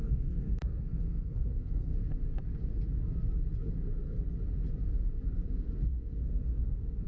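Cabin noise of an Airbus A321neo taxiing: a steady low rumble from the engines and the aircraft rolling along the taxiway.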